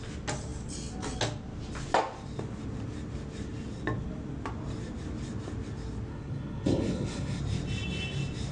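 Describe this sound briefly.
Wooden rolling pin rolling out dough on a countertop: a steady rubbing as the pin is worked back and forth.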